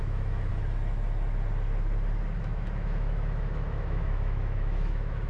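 Cat C15 diesel of a 2006 Peterbilt 379 running steadily under load, heard from inside the cab as the truck pulls its B-train trailers forward.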